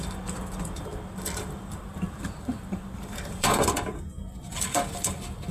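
Pigeons scuffling at a hand of seeds: light pecking taps and rustling, then a sudden loud flurry of wing flaps almost three and a half seconds in and two short flaps about a second later as they squabble.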